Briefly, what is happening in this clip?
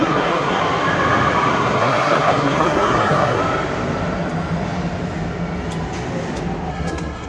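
Electric train pulling out of the station: a steady electric hum.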